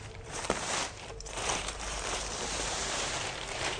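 Black plastic bag and woven plastic sack rustling and crinkling as a large bale is pulled and handled.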